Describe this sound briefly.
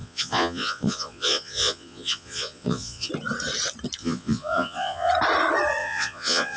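Close-up chewing of a hand-fed mouthful of rice with salted fish sambal and raw papaya leaves: many small wet clicks and smacks of the mouth.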